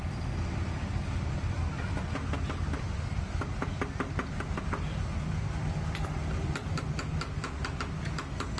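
An engine idling steadily in the background, with repeated sharp metallic clinks of steel gears and shafts knocking together as they are fitted into a tractor gearbox housing; the clinks come in two clusters, the later one quicker.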